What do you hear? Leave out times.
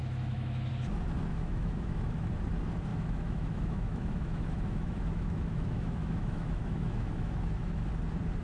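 Chevrolet C10 pickup's engine idling with an even hum.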